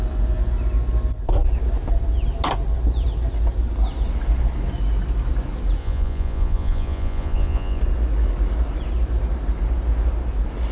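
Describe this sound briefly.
Steady machinery hum in a boat's engine room.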